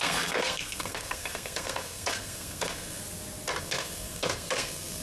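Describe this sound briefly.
A corded desk telephone being picked up and dialled by hand: a series of separate, unevenly spaced clicks from the handset and the dialling.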